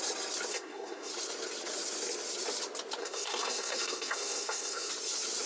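Cloth rag wiping Black Japan stain across a plywood panel: a soft, hissing rub with a few light clicks, the sharpest about three and a half seconds in.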